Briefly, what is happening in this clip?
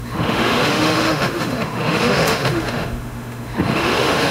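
Power Wheels car's electric drive motors and gearboxes, run through an RC speed controller with the wheels off the ground. They spin up and slow down again in several bursts, a whine that rises and falls in pitch.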